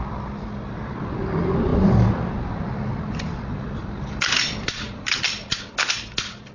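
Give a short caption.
Sharp clicks of a Glock 43X pistol being handled and snapped into its holster.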